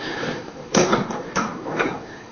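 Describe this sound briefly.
Metal tools clinking and clicking against a brass radiator valve as an adjustable spanner and grips are fitted onto it to tighten it on a copper pipe, with handling and scraping noise between the sharp clicks.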